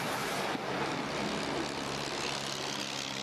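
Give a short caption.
Steam locomotives running past on parallel tracks, with a steady rush of running noise and rail clatter.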